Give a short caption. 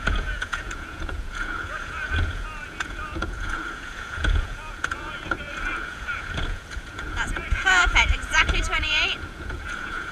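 Rowing shell under way.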